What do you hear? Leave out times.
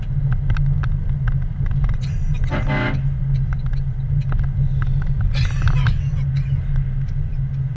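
Car driving on wet road, heard from inside the cabin: a steady low rumble of engine and tyres.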